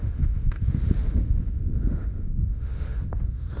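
Wind buffeting the camera's microphone: an uneven low rumble, with a few faint clicks.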